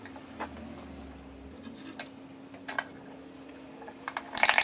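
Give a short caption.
A plastic stick scraping and tapping inside a crushed aluminium soda can in short strokes.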